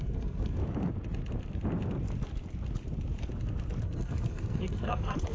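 Mountain bike rolling down a grassy dirt singletrack: wind buffeting the microphone over the low rumble of the tyres, with constant small clicks and rattles from the bike.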